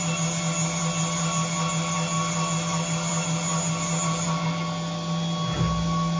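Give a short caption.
CNC vertical milling machine cutting an aluminium part under flood coolant: a steady spindle hum and whine over the hiss of coolant spray.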